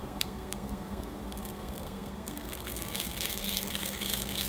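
Hands handling sweet white bean paste wrapped around a peeled peach ball, giving a few soft sticky clicks. About halfway through the paste ball is rolled between the palms, making a dense, soft crackling rustle.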